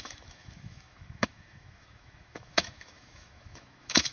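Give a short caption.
Wood being chopped.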